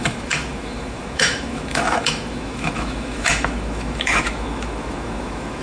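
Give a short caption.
Metal parts of an old ship's compass handled and knocked together.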